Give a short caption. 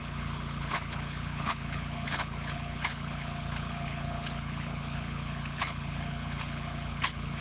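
Toro compact tracked utility loader's engine running steadily under load as its hydraulic auger grinds into hard ground.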